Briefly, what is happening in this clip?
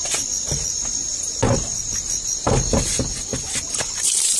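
A steady, high-pitched chorus of insects droning without a break.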